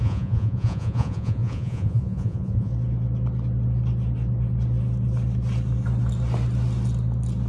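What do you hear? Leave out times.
A steady low hum, with faint rustling and light clicks from clothing and a leather belt being handled as a knife sheath on 550-cord loops is worked inside the waistband.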